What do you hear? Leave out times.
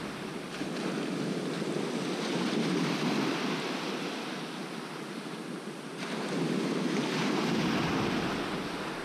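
Sea surf breaking on the beach.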